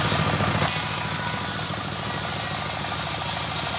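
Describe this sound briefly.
Homemade circular-saw bench driven by a stationary engine, running steadily while its blade rips waru wood lengthwise. The sound of the cut shifts a few times as the wood is fed through.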